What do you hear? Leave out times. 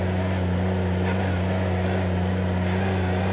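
Gehl mini loader's engine running steadily under load, driving a Bradco 615 chain trencher attachment that is cutting a trench through soil.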